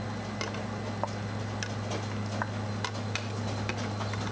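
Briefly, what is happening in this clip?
A steady low machine hum.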